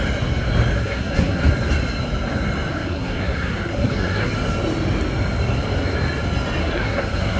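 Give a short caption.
Level crossing warning bells ringing steadily while a diesel freight train's rumble slowly builds.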